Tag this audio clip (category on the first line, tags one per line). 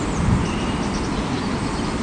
Soundscapes > Nature
alice-holt-forest
data-to-sound
sound-installation
raspberry-pi
Dendrophone
field-recording
modified-soundscape
soundscape
phenological-recording
artistic-intervention
weather-data
nature
natural-soundscape